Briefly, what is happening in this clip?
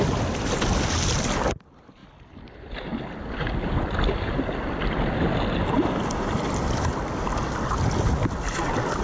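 Wind rumbling on the microphone over sea water rushing and splashing along a surfski's hull.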